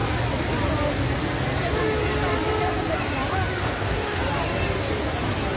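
Steady rush of water from a large multi-jet fountain, mixed with the babble of many voices in a crowd.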